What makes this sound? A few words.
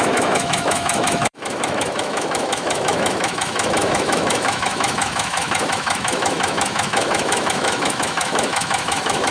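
tractor engine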